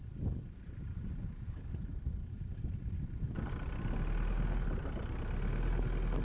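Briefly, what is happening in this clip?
A 4x4 vehicle driving a dirt trail, with engine and tyre noise.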